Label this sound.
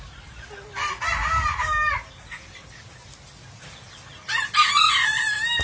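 rooster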